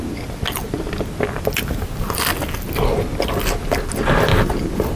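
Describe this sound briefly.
Close-miked eating sounds of a person chewing a tortilla wrap of panko-crusted crispy chicken and bacon.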